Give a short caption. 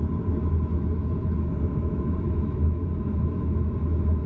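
Gas furnace running with a loud, steady rumble as its burners light and burn.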